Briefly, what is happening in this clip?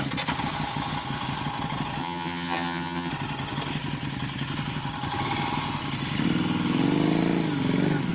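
Royal Enfield Himalayan's single-cylinder engine, heard from the rider's position. It comes in suddenly and runs at low revs.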